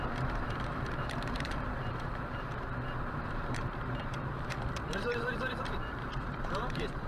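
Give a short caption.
Steady engine and tyre noise heard from inside a moving car's cabin.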